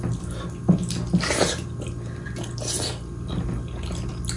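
Eating by hand at a meal: short, soft, irregular sounds of rice and curry being mixed and chewed, every second or so, over a steady low hum.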